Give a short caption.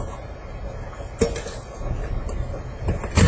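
X-Acto craft knife cutting slowly around an aluminum soda can.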